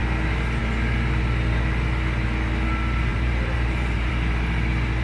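Compact tractor engine running steadily with a low, even hum as the tractor pulls a rear implement across bare soil.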